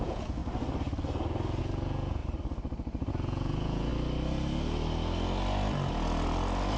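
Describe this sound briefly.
Sport motorcycle engine heard from the rider's seat, revving up through the gears and backing off several times, its pitch climbing and dropping.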